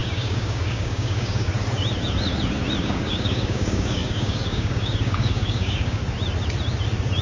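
A bird singing a run of quick, warbling chirps over a steady low hum.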